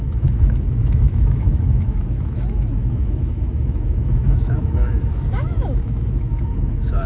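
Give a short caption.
Steady low rumble of a car's engine and tyres heard from inside the cabin while driving, with a few faint, brief voice sounds over it.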